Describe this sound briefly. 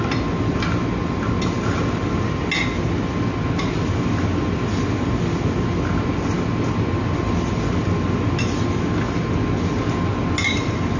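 A metal spoon scraping and clinking against a saucepan as popcorn is scooped and tipped onto a plate. A few sharp clinks stand out.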